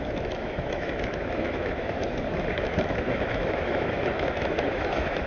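Model freight train running on its track, heard from on board: a steady rolling rumble of the cars' wheels on the rails with faint scattered clicks.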